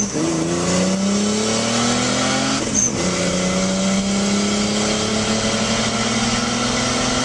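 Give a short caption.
Turbocharged BMW E30's M20 straight-six (2.7 bottom end, 2.5 head, Garrett turbo on 7 psi) accelerating hard through the gears, heard from inside the cabin.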